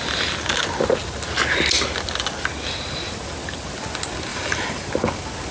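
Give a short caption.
A person biting and chewing a Hot Pocket: faint, scattered crunches and mouth clicks.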